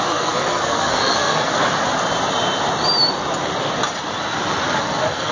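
Steady road traffic noise from motorcycles and cars on a rain-wet road, an even hiss without breaks.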